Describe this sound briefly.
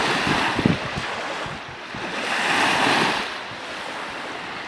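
Small sea waves breaking and washing up a sandy shore.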